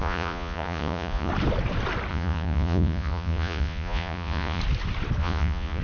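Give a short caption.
Wind buffeting the microphone with water lapping and splashing against a kayak's hull: a steady low rumble with irregular small splashes.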